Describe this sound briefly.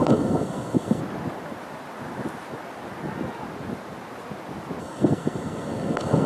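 Wind buffeting the microphone in gusts on an outdoor field.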